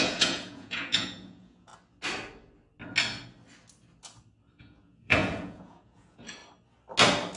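Garage door hardware being worked by hand: a run of about ten sharp metallic clanks and knocks, roughly one a second, each ringing briefly, with the loudest near the end.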